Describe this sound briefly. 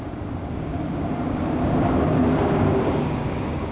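An SS8 electric locomotive hauling a rake of 25T passenger coaches runs through the station at speed without stopping.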